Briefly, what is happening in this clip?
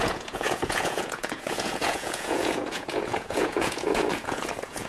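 Plastic mailing envelope crinkling and crackling as it is handled and opened by hand, in irregular rustles throughout.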